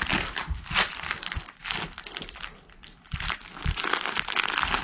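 Rapid light metallic jingling and clinking, with rustling and soft knocks, as a beagle puppy tugs and shakes a plush toy; it stops briefly just before the middle, then carries on.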